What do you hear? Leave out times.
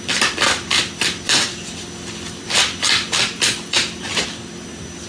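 A tarot deck being shuffled by hand.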